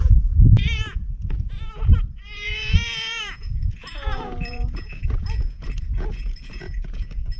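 Goats and sheep bleating, a few quavering calls, the longest about two and a half seconds in; light clicks and knocks follow in the second half.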